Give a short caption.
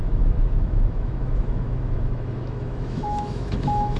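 A 2022 Mazda3's 2.0-litre SKYACTIV-G engine running steadily as the car moves at low speed.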